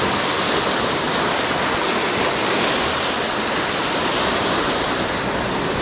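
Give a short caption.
Sea surf washing over a rocky shoreline, a steady wash that swells louder now and then as waves break over the rocks.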